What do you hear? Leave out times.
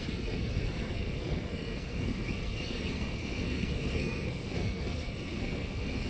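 Double-stack container freight wagons rolling past at close range: a steady loud rumble of wheels on rail.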